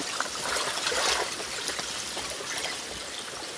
lake Ekoln is full of tiny ice shards, chiming and jingling as they are being washed out on the beach.
recorded with Zoom H2n set directly on a rock, 2CH, windscreen. postprocessed with slight highpass at 80 Hz.
Svealand, Sverige, 9 February, 10:32